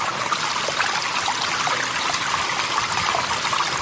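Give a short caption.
A small stream trickling and running steadily.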